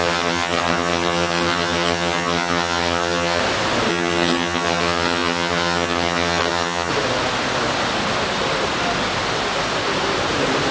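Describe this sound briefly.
Steady rushing room noise in a large church, with indistinct voices murmuring faintly underneath.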